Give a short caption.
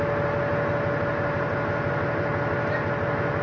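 Steady hum of a ship's machinery: a constant drone with a few unwavering tones.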